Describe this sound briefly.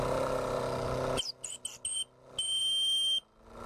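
A Martin Baylis twin-cylinder model marine steam engine running fast on high boiler pressure.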